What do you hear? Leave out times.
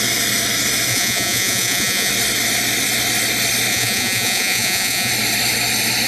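Bezzera Strega espresso machine's boiler being drained through the open steam wand into a steel pitcher: a steady hiss of hot water and steam jetting out, with the machine's pump humming underneath.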